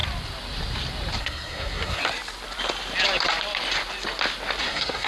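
Street hockey play on asphalt: a string of sharp clacks from sticks and the ball on the pavement in the second half, with players' voices calling out.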